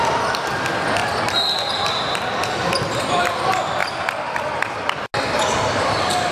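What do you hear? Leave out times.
Live game sound in a large gym: a basketball bouncing on the hardwood court amid players and spectators talking.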